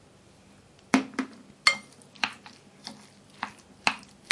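A utensil knocking against a glass bowl while stirring mayonnaise into a chunky potato salad: after a quiet first second, a string of short sharp clicks, about two a second, one with a brief glassy ring.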